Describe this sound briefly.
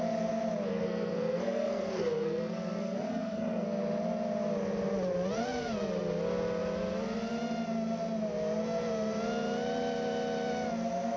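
FPV quadcopter motors and propellers whining steadily, the pitch wavering up and down with the throttle.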